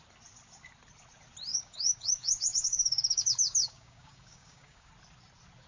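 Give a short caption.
Kolibri wulung sunbird singing.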